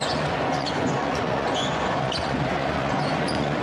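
Arena crowd noise during live basketball play, a steady hubbub, with scattered short sneaker squeaks on the hardwood court and the ball bouncing.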